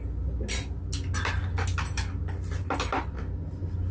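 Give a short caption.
Spoons and chopsticks clinking against stone pots and dishes as people eat, with heavy pots knocking down onto their trays: scattered clicks and knocks over a steady low hum.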